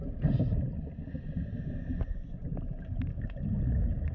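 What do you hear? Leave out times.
Underwater sound picked up by a GoPro Hero 7 Black on a scuba dive: a steady low rumble of water around the camera.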